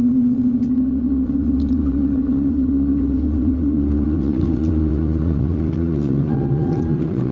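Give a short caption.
Cabin noise inside a Boeing 767-300 with its engines running on the ground: a steady, loud drone with a hum that slowly rises in pitch.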